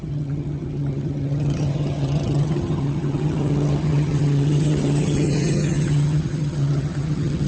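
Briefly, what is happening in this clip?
Road traffic along a city street: a steady rumble of cars driving by.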